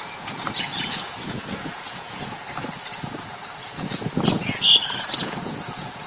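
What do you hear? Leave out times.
Forest ambience of scattered short bird chirps over a steady high insect drone.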